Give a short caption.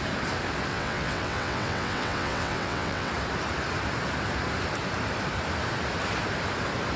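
Steady rain falling on wet paving, an even hiss with no break.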